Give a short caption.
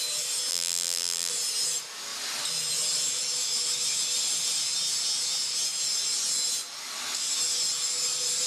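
Electric angle grinder grinding a metal block in a vise: a steady, loud hiss of the disc on metal over the motor's constant whine.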